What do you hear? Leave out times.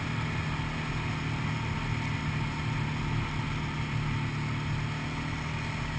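ATV (quad bike) engine running steadily at a constant pace along a dirt track, heard from a camera mounted on the quad's front.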